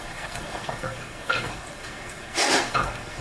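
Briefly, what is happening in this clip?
Wooden spatula and slotted serving spoon tapping and scraping against a glass mixing bowl as sauce-coated chicken wings are tossed. Soft, scattered clicks and knocks.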